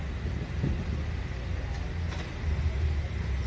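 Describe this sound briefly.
Outdoor ambience of a steady low rumble, with indistinct voices talking in the background.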